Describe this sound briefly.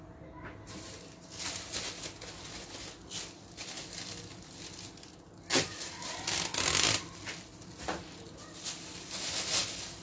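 Thin plastic freezer bags rustling and crinkling in several bursts as they are handled and filled with chopped tomatoes, with a few light clicks of a plastic ladle against the bowl.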